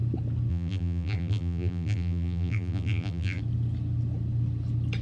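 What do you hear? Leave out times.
Noodles being chewed close to the microphone: wet mouth sounds and irregular short, sharp clicks, over a steady low hum.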